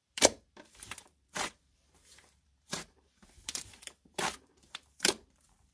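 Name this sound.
slime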